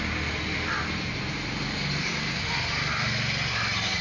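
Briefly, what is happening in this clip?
Steady low outdoor rumble of distant road traffic, with a few faint short high calls scattered through it.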